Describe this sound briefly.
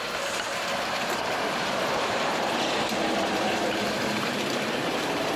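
Steady noise of running water with a faint steady hum and a few light plastic knocks.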